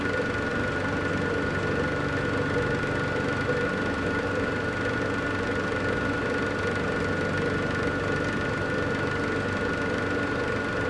berlin: friedelstraße - the city, the country & me: water pump
sewer works site, water pump, water flows into a gully
the city, the country & me: february 6, 2014